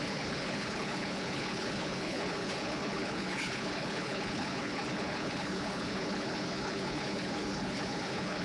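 Cabin noise inside a GM 'New Look' trolleybus with Brown Boveri electric propulsion: a steady hum of several constant tones over road and body noise, unchanging throughout.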